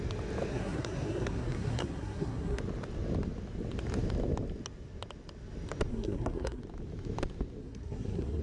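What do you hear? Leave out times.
Airbus A320-212's CFM56 jet engines at take-off power during the take-off roll: a steady low rumble.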